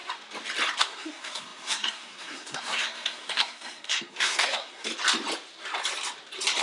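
Inflated latex twisting balloons squeaking and rubbing against each other, with dense, irregular squeaks throughout, as a black 260 is twisted and worked down into a cluster of balloons.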